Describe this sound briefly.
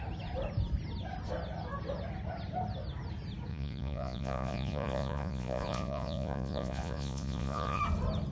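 Domestic geese and goslings calling: a steady run of short clucking and peeping calls.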